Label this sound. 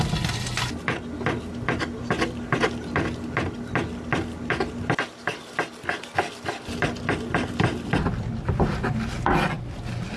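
knife chopping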